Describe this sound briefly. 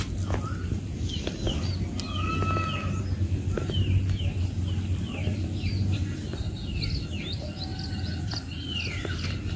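Small birds chirping and calling, many short quick notes scattered throughout, over a steady high hiss and a low rumble of background noise.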